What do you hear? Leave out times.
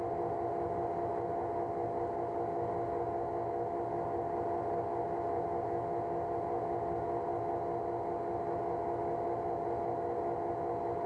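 Lochinvar pool heater running steadily, its inducer blower and burner making an even hum with a constant whine that does not change.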